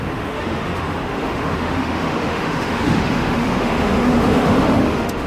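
Steady low rumbling noise that grows louder about three seconds in and eases off near the end.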